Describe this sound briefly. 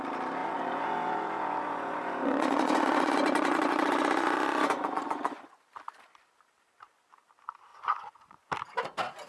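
Dirt bike engine running at a steady, slightly varying speed.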